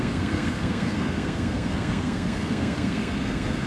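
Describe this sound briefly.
Freight train wagons rolling past at a distance.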